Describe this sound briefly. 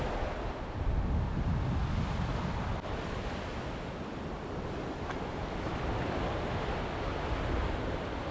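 Surf breaking on a beach, with strong wind buffeting the microphone. The rushing noise rises and falls with the waves and gusts.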